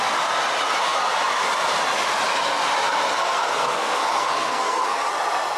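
Freight train of tank wagons rolling past at speed: a steady rush of steel wheels on rail.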